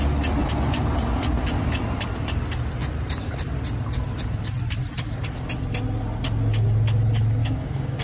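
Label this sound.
comb scraping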